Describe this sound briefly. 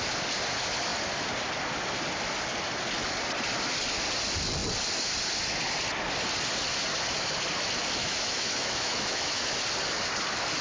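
Hail and heavy rain pelting down in high winds, a loud, steady, dense hiss.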